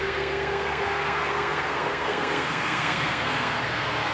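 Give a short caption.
A passing vehicle.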